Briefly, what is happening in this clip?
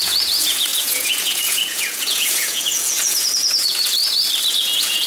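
Birds chirping: many short, quick chirps over a faint hiss.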